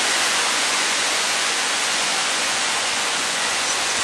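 Steady, even outdoor hiss with no distinct engine or wheel sound in it.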